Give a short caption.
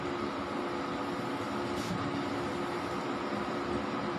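Wide-format flex banner printer running while printing: a steady mechanical hum with several fixed tones, from the print-head carriage drive and the machine's fans.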